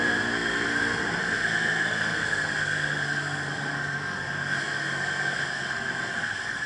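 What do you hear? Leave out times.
Outboard motor driving an aluminium jon boat.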